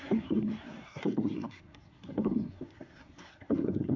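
Water slapping and knocking against a kayak's hull, heard close up, in sudden hits about once a second.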